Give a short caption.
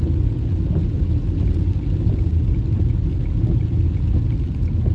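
Steady low rumble of a car driving on a wet road, heard from inside the cabin: engine and tyre noise.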